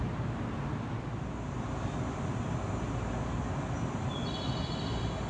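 Steady low rumble and hum of a JR Series 103 electric train standing at the platform with its onboard equipment running. A brief high-pitched tone sounds about four seconds in.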